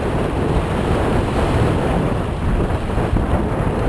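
Steady wind buffeting the microphone over water rushing past the hulls of a Magnum 21S sailing catamaran under way.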